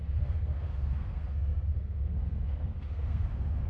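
Wind buffeting the camera microphone: a steady, loud low rumble.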